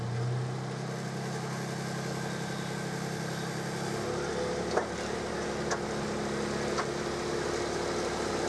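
Small miniature-railway diesel locomotive's engine running steadily as it pulls its train away and past, with a few sharp clicks about halfway through.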